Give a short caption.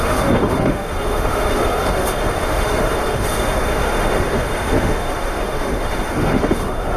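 Motorcycle engine and wind noise while riding.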